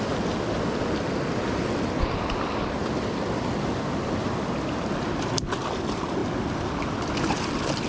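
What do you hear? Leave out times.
Fast mountain river rushing steadily over boulders and through rapids, close by, with a few brief faint clicks now and then.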